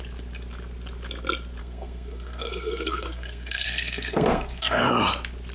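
Drinking iced soda from a glass mason jar, with soft sipping and liquid sounds, then a sharp knock about four seconds in as the jar is set down on the wooden table. A short wordless vocal sound follows.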